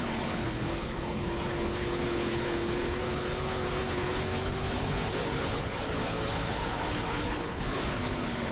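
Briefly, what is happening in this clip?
Dirt Super Late Model race car's V8 engine running hard, heard from the in-car camera.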